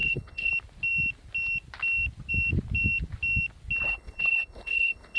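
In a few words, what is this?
metal detector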